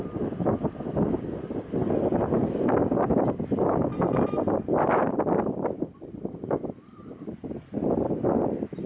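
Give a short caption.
Gusty wind buffeting the camera's microphone in loud, irregular rushes with short lulls between them.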